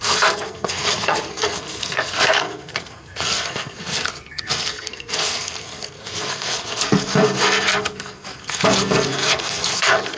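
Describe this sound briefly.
Wet leaf litter and twigs rustling and crackling in irregular bursts, with scattered taps and patters.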